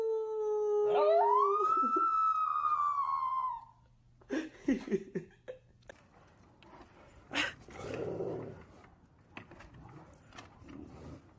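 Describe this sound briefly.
Small long-haired dog howling.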